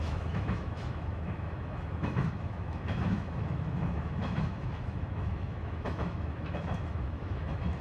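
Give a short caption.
KiHa 126 series diesel railcar running along the track, heard from inside the car: a steady low rumble and hum, with now and then a sharp clack of the wheels over rail joints.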